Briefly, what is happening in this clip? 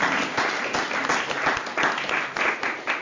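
Audience applauding.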